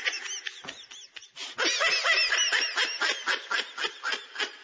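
A person laughing. A snicker at first, then from about two seconds in a quick, even run of short pitched laughs, about five a second.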